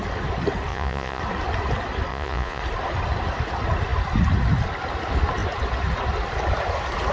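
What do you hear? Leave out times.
Steady running water, like a small stream or trickle, with a low, uneven wind rumble on the microphone.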